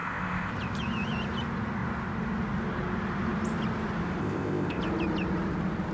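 Young pullets peeping a few times: one warbling peep about a second in and a quick cluster of short peeps around five seconds, over a steady low background hum.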